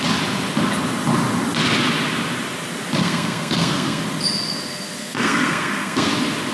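Tennis ball impacts, racket strikes and bounces on the court, about eight sharp knocks at irregular intervals under a second apart. Each knock rings on in the echo of a large indoor tennis hall.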